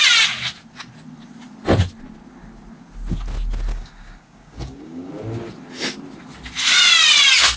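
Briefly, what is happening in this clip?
Cordless electric screwdriver running in two short bursts, each a rising motor whine, driving screws into an RC car transmission case. Small clicks and knocks of plastic parts and screws being handled come between the bursts.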